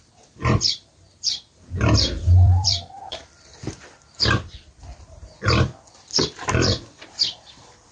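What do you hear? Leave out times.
Farm animals calling in short, repeated bursts, several close together at times, with a few brief higher cries among them.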